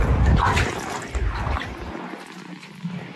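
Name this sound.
bird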